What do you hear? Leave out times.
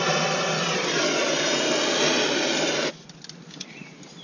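Hand-held propane torch burning with a steady roar while lighting wax fire-starter cubes in the smoker's firebox.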